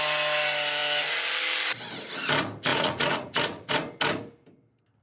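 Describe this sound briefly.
Cordless DeWalt 20V impact driver with a drill bit boring through a small metal bracket clamped in a bench vise, in several separate bursts. Some bursts come as quick, even pulses of the trigger and others run steadily, with the pitch sweeping up and down as the bit cuts.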